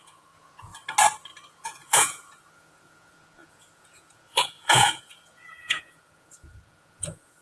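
Chopsticks clicking against a stainless steel pot: about seven short, sharp taps at uneven intervals, the loudest pair about four and a half seconds in. A faint steady whine runs beneath them.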